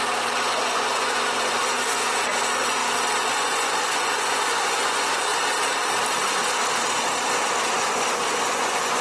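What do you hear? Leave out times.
A few short clicks.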